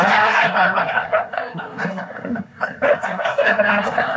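Small comedy-club audience laughing, loudest at first and fading over the first couple of seconds, then swelling again about three seconds in.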